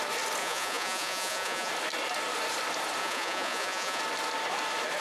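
Burning building: a steady hiss with scattered sharp crackles and pops, over a faint steady high whine.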